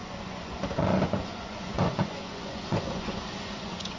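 A brief scuffing rumble about a second in, then three sharp knocks: two close together, and a third a little under a second later.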